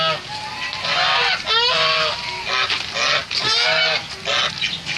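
Domestic geese honking repeatedly, one call after another with some overlapping.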